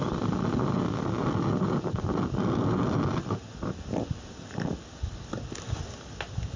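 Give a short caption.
Rushing noise of the preheating flame at the burner of a Coleman 288A700 two-mantle gasoline lantern.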